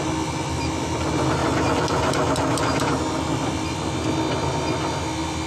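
Steady hum of a custard machine's running refrigeration unit (compressor and fan), with about five light, quick clicks around one and a half to two and a half seconds in.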